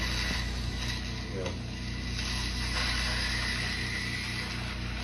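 Medical suction running during nasal cleaning: a steady hiss over a low hum, with a faint thin whistle in the middle.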